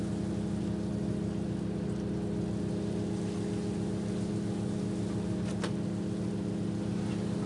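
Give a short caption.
A fishing boat's engine and deck machinery running with a steady, even hum. A few sharp knocks from work on deck cut through it.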